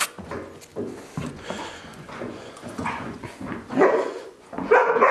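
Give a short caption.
A young German Shepherd barking in short, repeated outbursts while lunging on its lead: reactive aggression towards another dog.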